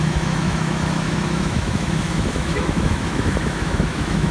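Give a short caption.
Wind buffeting the microphone, with road noise, while riding a road bike at speed in a group.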